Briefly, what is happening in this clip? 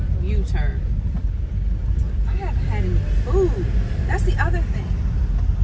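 Cabin noise of a Hyundai vehicle on the move: a steady low rumble of engine and tyres.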